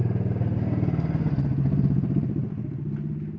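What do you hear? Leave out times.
A small motorcycle engine passing by. It swells quickly to its loudest.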